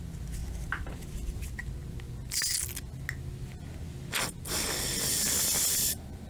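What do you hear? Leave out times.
Aerosol can of hair-styling mousse.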